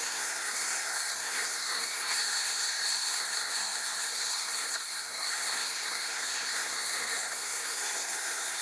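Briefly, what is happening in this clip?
Angle grinder cutting through a metal pipe clamped in a vise, a loud steady grinding with the motor's pitch wavering as the disc bites.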